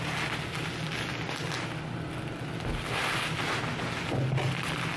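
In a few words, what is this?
packaging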